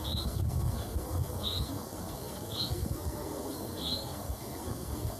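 A bird calling faintly: four short, high chirps spaced about a second and a quarter apart, over a faint low rumble.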